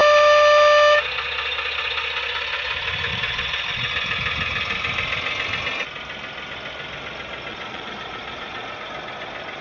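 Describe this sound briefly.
Speaker of a DigiSound sound card in a Gauge 1 model Class 03 diesel shunter.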